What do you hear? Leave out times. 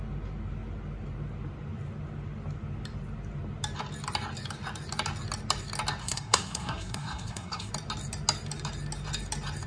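Metal spoon stirring a drink in a ceramic mug, clinking quickly and repeatedly against the sides.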